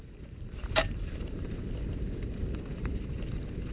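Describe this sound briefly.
Mountain bike ridden fast on a dirt forest singletrack, heard from the bike-mounted or rider-mounted camera: wind buffeting the microphone and the rumble of the tyres over the trail.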